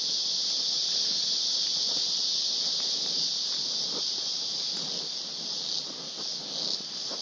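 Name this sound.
insects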